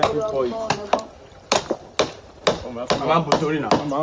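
Sharp knocking strikes, about two a second, like chopping, with a man's voice between them.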